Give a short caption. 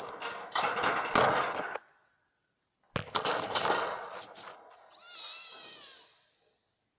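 An F1 hybrid kitten (Asian leopard cat crossed with a domestic cat) vocalising in its cage: two harsh, noisy outbursts with sharp pops.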